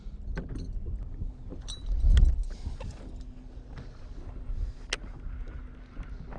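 Wind and choppy water around a small fishing boat, with scattered light clicks and knocks. There is a low thump about two seconds in, and a faint steady hum from about three seconds on.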